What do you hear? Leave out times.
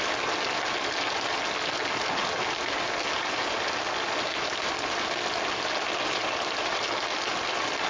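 Vegetable stir-fry in a thickened sauce sizzling and bubbling steadily in a nonstick skillet on an electric stovetop, a fine even crackle.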